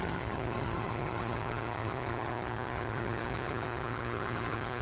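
Airbus A330 tanker's two Rolls-Royce Trent turbofans running at taxi thrust as it lines up on the runway. It is a steady rushing jet noise over a low hum, growing slightly louder about two seconds in.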